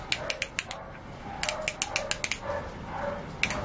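Front drag knob of an Albatroz Fishing Curió 30 spinning reel being turned by hand, clicking sharply in three quick runs. This is its click-stop front drag adjustment, which moves one notch per click.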